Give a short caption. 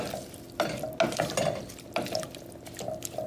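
Wooden spatula stirring a wet, coconut-milk curry of snake gourd and potato in a pot, knocking and scraping against the pot's sides.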